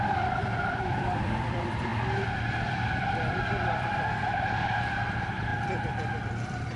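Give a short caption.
Nissan Z31 300ZX drifting: its tyres squeal in one long steady howl over the running engine.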